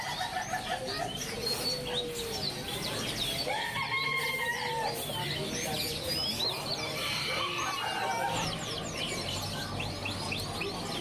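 Caged zebra dove (perkutut) cooing in repeated low, trilled phrases about a second long, over many small cage birds chirping and twittering, the chirping busier near the end.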